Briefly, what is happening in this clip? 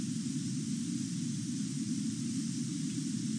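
Steady background hiss and low rumble with no speech.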